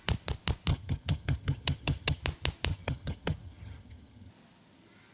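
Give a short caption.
A barber's hands tapping rapidly in an Indian massage: a few scattered slaps.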